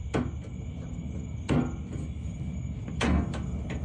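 Plastic push-pin retainer clips of a Jeep Wrangler JK cowl being pried out with a forked trim removal tool: three sharp snaps about a second and a half apart, the middle one loudest, with lighter clicks of plastic between.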